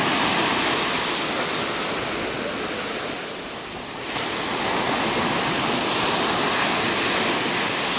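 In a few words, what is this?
ocean waves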